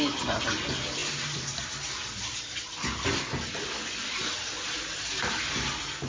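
Steel ladle stirring a pan of thin milky semolina halwa mixture, the liquid sloshing and swirling, with the ladle knocking the pan a couple of times.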